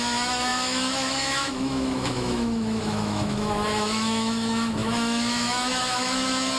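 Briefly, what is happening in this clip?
1600 cc-class rallycross car's engine at racing pace, heard from inside the stripped, caged cabin: revs climb through each gear and drop at the shifts.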